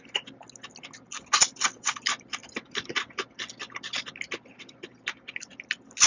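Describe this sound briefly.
Lay's potato chips being bitten and chewed close to the microphone: a dense run of crisp crunches.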